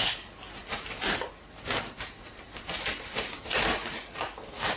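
Sheet of grid paper rustling and crackling as broom-straw sticks are worked through holes in a small paper kite sail: faint, in a string of short rustles, the loudest about three and a half seconds in.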